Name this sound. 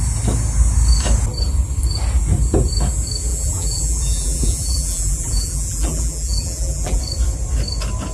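C-clamp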